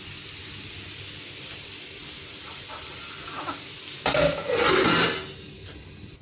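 Onions, chillies and curry leaves sizzling in oil in a nonstick pan. About four seconds in, a glass lid with a steel rim clatters onto the pan, and the sizzle dies down once the pan is covered.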